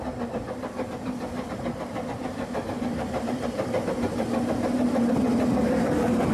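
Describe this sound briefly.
Narrow-gauge steam train running into a station close by, with the clatter of wheels on rail.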